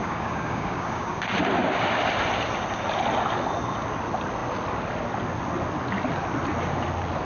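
Swimming-pool water sloshing around a swimmer, over a steady hiss, with one louder splash about one and a half seconds in.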